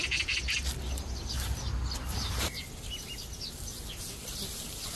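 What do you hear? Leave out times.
Gloved hands twisting tie wire around plastic-coated garden hoop poles, making rustles and small clicks.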